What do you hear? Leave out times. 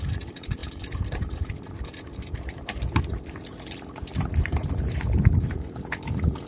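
Small motorized-bicycle engine running steadily with a buzzing, chainsaw-like note, with many sharp clicks and knocks throughout.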